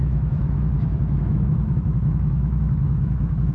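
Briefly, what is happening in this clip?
ATV engine running steadily at a constant pace, heard close up.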